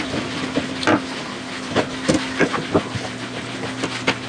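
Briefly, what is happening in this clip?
Scattered light clicks and knocks of plywood parts, screws and cross dowels being handled and fitted together by hand, over a faint steady hum.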